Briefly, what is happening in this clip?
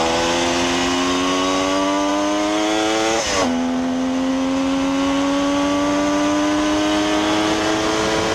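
1972 Kawasaki H2's 750 cc two-stroke triple engine under way.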